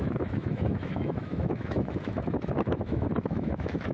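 Wind buffeting the microphone: a loud, uneven rumble that rises and falls.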